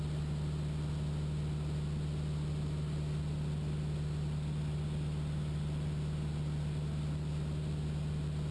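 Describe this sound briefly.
Cessna 150's four-cylinder Continental O-200 engine and two-blade propeller droning steadily in cruise flight, heard loud from inside the small cockpit with a deep, even hum that doesn't change.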